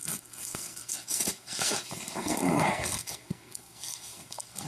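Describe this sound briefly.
Curved knife slitting packing tape along a cardboard box seam and the tape being peeled back, with scattered light clicks and scrapes.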